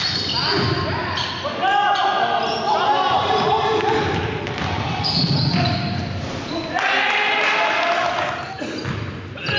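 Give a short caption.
Basketball game in a gymnasium: the ball bouncing on the hardwood floor and players shouting and calling out, echoing in the large hall.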